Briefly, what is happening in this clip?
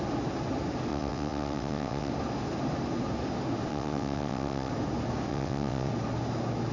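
Polypropylene staple fiber production line running: a steady machinery drone with a strong low hum and some fainter steady tones, unbroken throughout.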